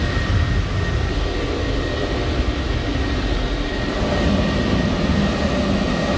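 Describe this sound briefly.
North Wind car wash dryer's blowers running, a loud steady rush of air with a high whine from the fans, heard from inside the car.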